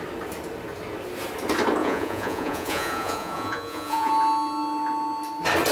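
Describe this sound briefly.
Modernised passenger elevator riding in its shaft with a steady hum.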